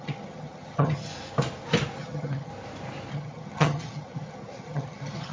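Metal baking tray sliding out along the oven rack: a series of sharp clinks and knocks, the loudest about half a second in and about three and a half seconds in, over a faint steady hum.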